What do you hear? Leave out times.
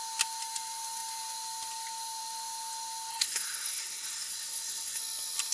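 TIG welding on the car body's front roof flange.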